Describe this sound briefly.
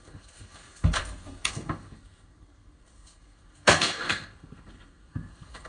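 Knocks and bangs in a small room, with smaller clicks and a rustling hiss between them.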